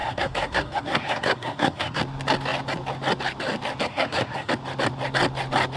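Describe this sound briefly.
Hand saw cutting through plastic sprinkler pipe in rapid, even back-and-forth strokes.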